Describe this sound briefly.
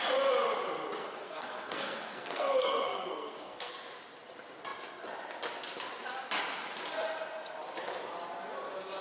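Badminton rackets hitting shuttlecocks in a large reverberant hall: a steady run of sharp, irregular smacks from several games at once, with short high squeaks of sports shoes on the wooden court floor.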